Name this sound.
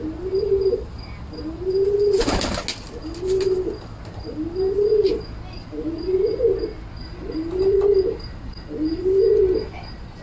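pigeon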